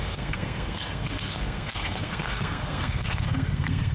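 Outdoor ambience: a steady low rumble that grows louder near the end, with scattered short clicks and scratches, the sharpest about two seconds in.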